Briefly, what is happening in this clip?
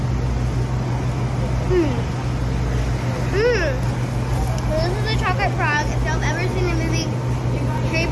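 Steady low hum and rumble of city street traffic.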